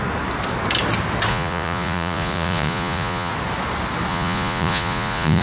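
A few light metallic clicks and knocks of a socket and extension as a spark plug is worked out of the engine, over a steady background hiss; a couple of heavier knocks come near the end.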